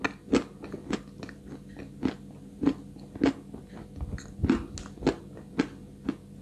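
Close-miked crunching of dry, medium-hard white edible clay ("Astana 2") being chewed, one sharp crunch about every half second. The loudest crunch comes about four and a half seconds in, and the crunches grow fainter near the end.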